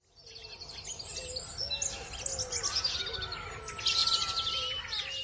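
Many small birds chirping and singing together, a dense chorus of short, high, rapidly repeated calls and trills.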